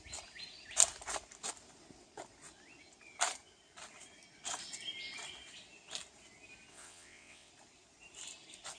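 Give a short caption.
Birds chirping and trilling in forest, with a run of quick repeated notes in places, over the crunch and rustle of footsteps on dry leaf litter.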